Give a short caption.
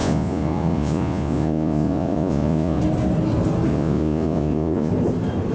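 Inside an MTR SP1900 (IKK) electric train on the move: a steady rumble of wheels on rail with scattered clicks.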